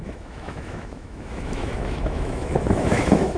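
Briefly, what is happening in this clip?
Wind buffeting the microphone and sea water lapping and slapping against a small boat's hull, with scattered small knocks.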